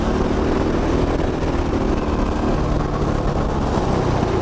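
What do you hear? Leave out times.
Go-kart engine running hard around the track, its revs rising and falling steadily without a break.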